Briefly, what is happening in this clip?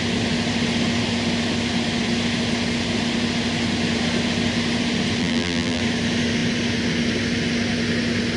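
Steady engine-like drone: a constant low hum under a loud, even hiss, unchanging throughout.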